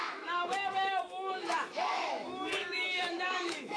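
A group of young children chanting and shouting together in chorus, their high voices holding and sliding notes, with sharp claps through it.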